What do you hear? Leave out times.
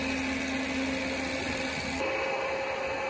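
Old engine-driven farm blower fan running at full blast: a steady rush of air over the steady hum of its engine.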